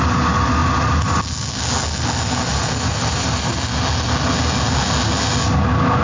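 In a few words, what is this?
welding arc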